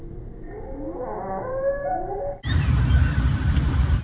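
Several short animal calls gliding up and down in pitch, then about two and a half seconds in an abrupt switch to a loud, low rumbling noise.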